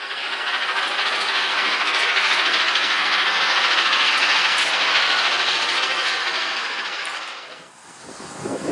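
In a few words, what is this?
steam locomotive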